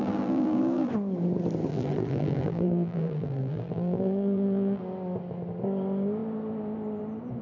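Rally car passing close on a forest stage: the engine note drops sharply as it brakes and changes down, there is a loud rush of noise as it goes by, then it pulls away, changing up through the gears, and fades.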